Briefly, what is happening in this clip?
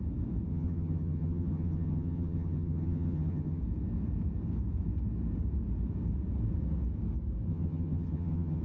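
Boeing 737-800's CFM56-7B turbofan engines at takeoff thrust, heard from inside the cabin during the takeoff roll: a loud, deep, steady roar.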